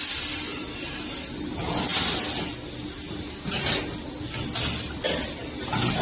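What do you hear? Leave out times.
2D CNC wire bending machine running.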